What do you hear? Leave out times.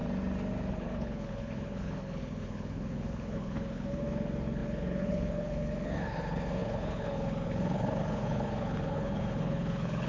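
A small work boat's motor running steadily on the water.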